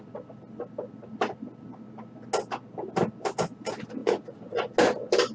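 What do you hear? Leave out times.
Irregular clicks and taps of small parts being handled on a cassette recorder being reassembled.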